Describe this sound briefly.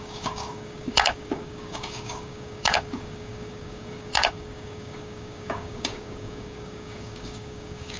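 Food-preparation handling sounds: light scattered clicking and scraping.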